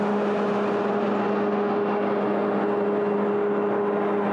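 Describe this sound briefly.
John Deere 9750STS combine harvester running steadily while harvesting, a constant-pitch mechanical hum under a steady whir.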